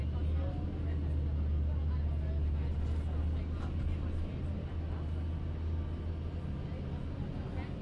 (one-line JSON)
{"title": "neoscenes: 431 bus to Millers Point", "date": "2010-09-11 22:26:00", "latitude": "-33.87", "longitude": "151.21", "altitude": "56", "timezone": "Australia/Sydney"}